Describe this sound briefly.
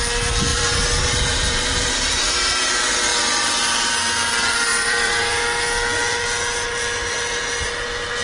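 Radio-controlled scale Bell 47G model helicopter flying overhead, its motor and rotor whine rising and falling in pitch as it passes back and forth.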